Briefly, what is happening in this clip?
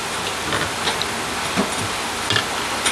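Scattered light clicks and knocks at an uneven pace over a steady hiss.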